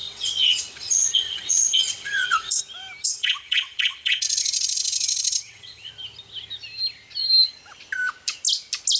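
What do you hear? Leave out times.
Birdsong: high chirps, fast trills and short buzzy phrases.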